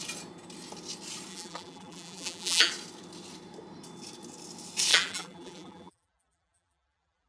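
Steel chef's knife slicing peeled apples on a cutting board, with small clicks of the blade and two louder knocks against the board, about two and a half and five seconds in.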